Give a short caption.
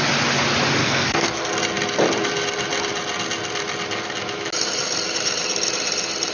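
Bandsaw running and cutting through a pine plank: a steady high whine over the noise of the blade in the wood, broken by a couple of short gaps.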